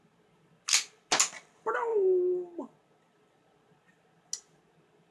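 Slide of an old Colt 1911 .45 pistol racked back and let go: two sharp metallic clacks about half a second apart, working the action to eject a chambered cartridge. A man's short wordless vocal sound follows, and a single light click comes near the end.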